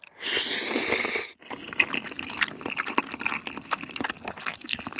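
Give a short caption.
Close-miked eating of saucy instant black-bean noodles (Jjapagetti).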